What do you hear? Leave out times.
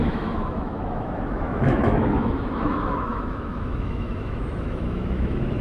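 Road traffic passing on a street.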